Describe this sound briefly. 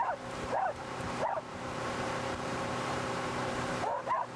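A dog barking in short, high yips.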